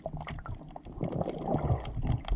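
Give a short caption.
Sea water surging over a rocky seabed, heard underwater.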